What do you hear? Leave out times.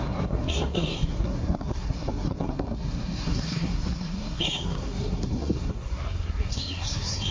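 Steady low rumble of a motor vehicle, such as a motorcycle, riding along, with wind on the microphone.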